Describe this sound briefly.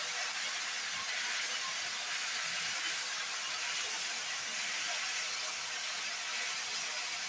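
Steady sizzle of food frying in a pan.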